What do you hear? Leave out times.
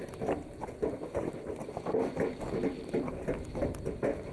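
Stones knocking and clattering as rocks are picked up and loaded into a wheelbarrow, mixed with crunching and scraping on loose gravel. The knocks come irregularly, a few sharper ones standing out.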